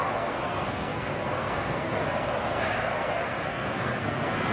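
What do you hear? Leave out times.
Airbus A320-232 jet engines (IAE V2500) on the landing roll-out just after touchdown.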